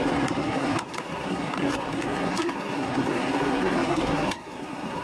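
A vehicle engine idling steadily, with a few sharp clicks; the level dips suddenly twice and recovers.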